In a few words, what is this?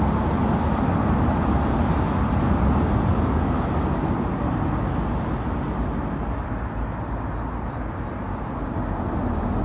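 diesel locomotive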